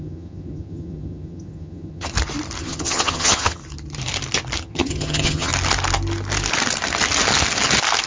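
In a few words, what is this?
sandwich wrapper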